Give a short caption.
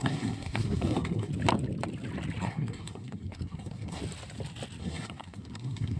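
Wind buffeting the microphone over water splashing, with scattered knocks and rustles as a togok bag net and a mesh basket of freshly caught shrimp and small fish are handled.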